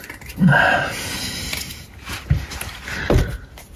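A few sharp knocks and some handling noise as a hand reaches in around a motorcycle's front brake caliper and disc, with a short murmur about two-thirds of a second in. The second knock, near the end, is the loudest.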